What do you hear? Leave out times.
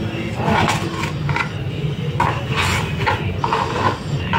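Small kitchen knife slicing a tomato on a plastic chopping board.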